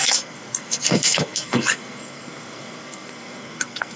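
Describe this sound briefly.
A cardboard shipping case being turned over and handled: light scrapes and rustles of the taped box.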